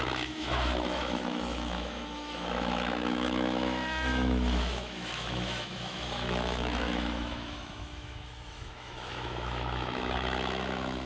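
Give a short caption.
Electric 700-size XLpower Specter V2 RC helicopter in 3D flight: the main rotor whooshes, with a motor and gear whine that rises and falls in pitch and loudness as it swoops and flips.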